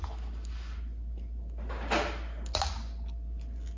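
A new plastic bottle of wood polish being opened by hand: a click as the cap is twisted, a short rustle about two seconds in as the foil seal is worked loose, then a sharp snap shortly after.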